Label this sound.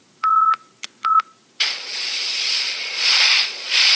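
tape recording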